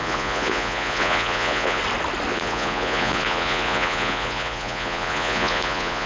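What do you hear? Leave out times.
Small waves washing and splashing against shoreline rocks.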